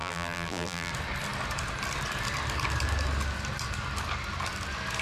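A train of hard plastic toy trucks, towed on a string by a small RC truck, rolling and rattling over a concrete floor, with many small clicks throughout and a low rumble that swells near the middle.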